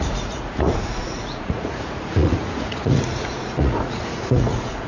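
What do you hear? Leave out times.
Footsteps on wooden stairs and decking.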